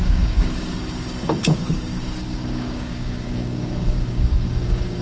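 Steady low mechanical hum, several held tones, over low wind rumble on the microphone, with one sharp click about one and a half seconds in.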